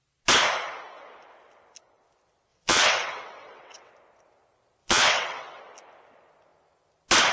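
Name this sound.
revolver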